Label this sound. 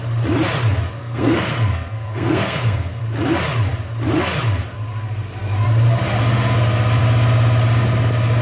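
motorcycle engine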